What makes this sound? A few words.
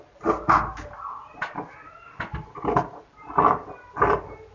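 scissors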